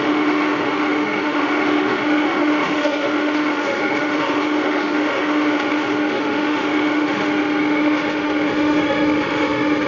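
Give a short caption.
Electric meat grinder running steadily under load with a constant motor hum as meat is forced through the grinding plate, with a few faint clicks over the top.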